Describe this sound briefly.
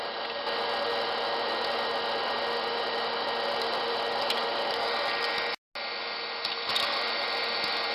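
Hot-air popcorn machine running with a loud, steady fan whirr.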